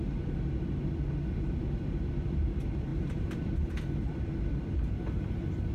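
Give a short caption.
Cabin noise inside a Boeing 737 taxiing: a steady low rumble of the jet engines at taxi power and the airliner rolling along the taxiway.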